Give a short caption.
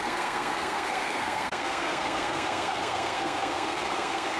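Large horizontal band sawmill running, its thin blade cutting lengthwise through a huge log: a steady, even sawing noise with a constant mid-pitched drone.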